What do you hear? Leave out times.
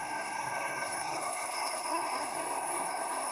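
Small gas turbine engine of a Black Horse Viperjet radio-controlled model jet running at taxi power: a steady high-pitched whine over a rushing hiss, growing louder as the jet taxis closer.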